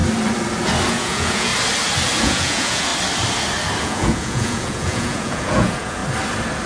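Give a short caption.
LNER B12 4-6-0 steam locomotive moving off with its train.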